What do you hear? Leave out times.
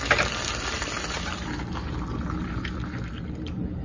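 Butter sizzling and spitting under eggs frying in a nonstick frying pan.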